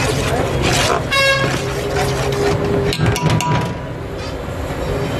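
A ladle stirring masala in a large aluminium pot, with a few quick metallic clinks about three seconds in, over a low steady hum. A short horn toot sounds about a second in.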